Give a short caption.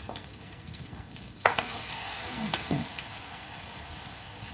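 Raw lamb pieces laid into hot oil in a frying pan, sizzling. A few light knocks come first.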